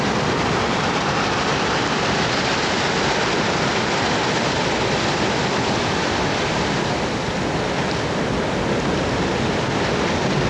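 Steady rushing noise of wind and choppy sea water, easing slightly for a moment about two-thirds of the way through.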